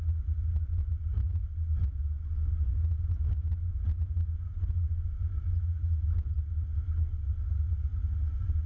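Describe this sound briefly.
A 4x4's engine running at low speed over a rough dirt trail: a steady low rumble with frequent short knocks and rattles as the vehicle jolts over the ground.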